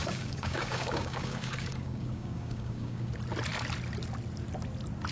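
Water splashing and lapping against a kayak in irregular short slaps, over a steady low hum.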